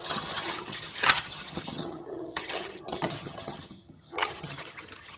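Crinkling and rustling of plastic bags around bundled cables and a power adapter as they are handled, with polystyrene foam packaging shifting and a few sharper crackles.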